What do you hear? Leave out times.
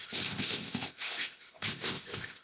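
A heap of coins pouring out of an upturned cylindrical coin bank, a dense jingling clatter of coins hitting each other and the pile.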